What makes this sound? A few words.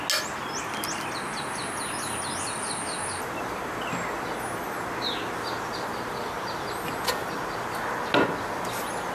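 drill press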